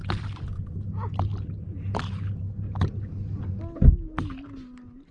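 Water slapping and sloshing against the hull of a small boat, in short irregular splashes. A low steady hum runs underneath and stops after a sharp thump about four seconds in.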